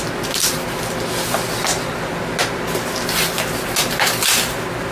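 Cardboard record mailer box being pulled open by hand: scattered crackles and rustles of the cardboard, with several sharp snaps, the loudest about four seconds in.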